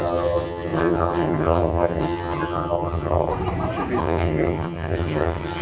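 Several voices talking and calling out over a steady low rumble, with a long sliding vocal sound right at the start.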